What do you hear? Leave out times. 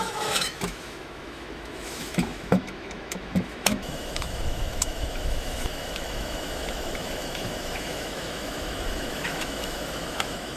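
Camping cookware clinking and a wooden box lid knocking as pots and pans are handled.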